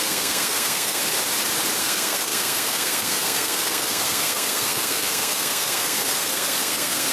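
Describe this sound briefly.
Steady, loud rush of a 21 m waterfall plunging into its rock pool, with water also tumbling over boulders in the stream below.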